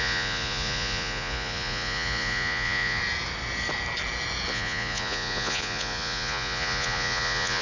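Hirobo Shuttle Plus RC helicopter with a .30-size glow engine flying: a steady high engine and rotor whine whose pitch drifts a little as the throttle changes. A few sharp clicks come through in the second half.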